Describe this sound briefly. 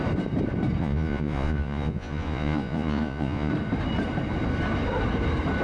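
Ore hopper wagons of a freight train rolling past close by: a steady rumble of steel wheels on rail with continual clickety-clack from the bogies passing over rail joints.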